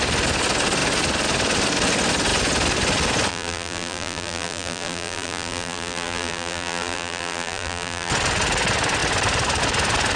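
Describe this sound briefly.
Helicopter running steadily: a rapid, even rotor chop over a low engine drone, with no break.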